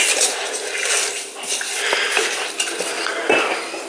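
Wooden spatula stirring chopped tomatoes in a stainless steel pot, with scattered knocks and scrapes of the spatula against the pot among the wet sound of the fruit.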